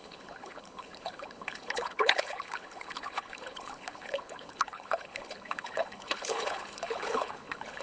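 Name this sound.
water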